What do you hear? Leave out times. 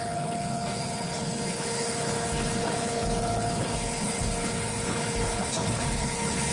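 Energy Logic EL200H waste-oil burner's motor and pump running steadily with a hum and a hiss, kept running without flame while the oil line is bled.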